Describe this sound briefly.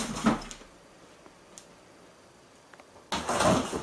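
Cat jumping into and scrambling inside a large cardboard box.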